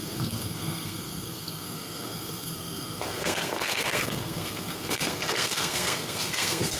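Water with chopped lard and butter heating in a saucepan: faint at first, then from about three and a half seconds in, irregular bubbling and crackling as the fat melts into the hot water.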